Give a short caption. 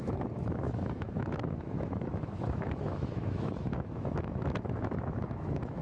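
Wind rushing over the microphone of a moving motorcycle, with the motorcycle's engine running underneath and shifting in pitch now and then.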